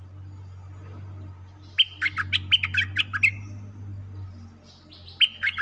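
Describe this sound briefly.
A merbah lekir bulbul, the caged decoy bird, calling in runs of rapid, sharp chattering notes.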